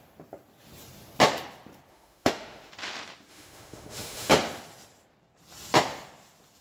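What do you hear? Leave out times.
Consumer aerial fireworks cake firing shot after shot.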